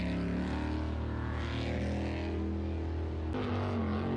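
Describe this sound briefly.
Jet sprint boat engine running hard at high revs.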